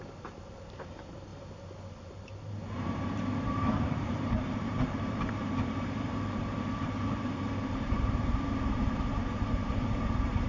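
Portable diesel forced-air heater starting up about two and a half seconds in: its fan motor and fuel pump run with a steady hum and a thin high whine, but the burner does not ignite, so it is blowing unburnt diesel smoke. A single sharp click comes about four and a half seconds in.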